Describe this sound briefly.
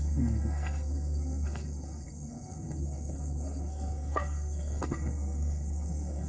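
Crickets chirring steadily under a steady low rumble.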